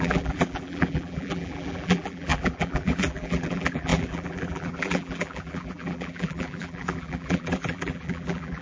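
Summer bobsled rumbling and clattering down a stainless-steel trough, with many sharp knocks and clicks as it runs through the track. The rumble gets gradually quieter as the sled slows toward the bottom station.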